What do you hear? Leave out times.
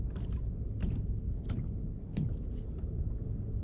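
Sounds from a kayak on the water: a steady low rumble with many short clicks and knocks scattered through, some coming in quick clusters.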